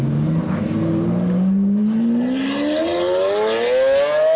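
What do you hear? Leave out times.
Lamborghini Aventador's V12 engine revving hard under full acceleration.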